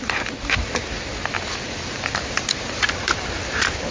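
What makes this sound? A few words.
tablet parts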